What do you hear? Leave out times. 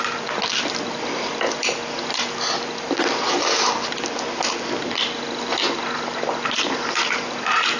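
Close-up eating sounds: a man chewing chicken and biryani rice eaten by hand, with many short wet mouth clicks as he bites and pulls meat off a chicken-leg bone.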